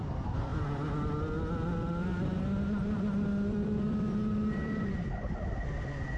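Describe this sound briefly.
Racing kart engine at speed, heard from onboard.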